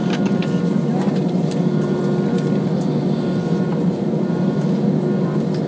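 Cabin noise of an Airbus A320 taxiing, heard from inside: a steady low rumble from the idling IAE V2500 turbofans, with a few steady whining tones and some faint ticks and rattles.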